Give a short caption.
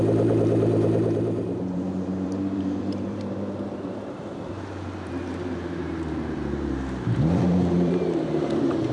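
Nissan GT-R R35's twin-turbo V6 idling steadily.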